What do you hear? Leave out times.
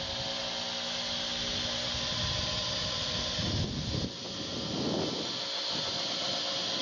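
DeWalt Model 534 radial arm saw running free with no cut, its motor and spinning blade giving a steady high whine that slowly drops a little in pitch.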